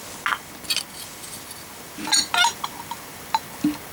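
A few light clicks, then two sharp clinks with a brief ring a little past two seconds in, and small taps near the end: a plastic spoon being set against the rim of a glass jar.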